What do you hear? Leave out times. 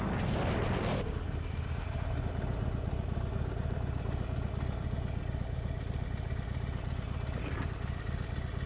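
Cruiser motorcycle engine under way.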